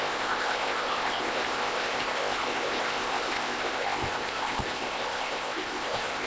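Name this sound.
pool fountain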